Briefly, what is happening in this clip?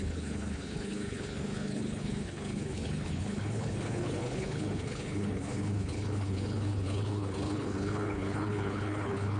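Petrol walk-behind push lawn mower running steadily as it cuts grass.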